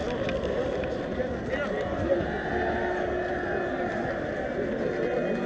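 Many people talking at once: indistinct, overlapping voices of a crowd, with no one speaker standing out.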